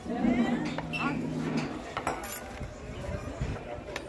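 Crowded restaurant chatter with a few sharp clinks of plates and cutlery in the second half, as dishes of food are brought to the table.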